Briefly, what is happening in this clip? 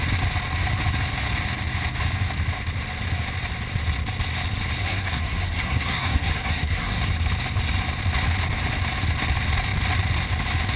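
Motorcycle engine running steadily at cruising speed, mixed with a constant rush of wind and road noise over the camera's microphone.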